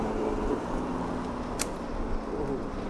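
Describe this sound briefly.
Wind and road noise from riding an electric mountain bike: a steady rush with a low hum.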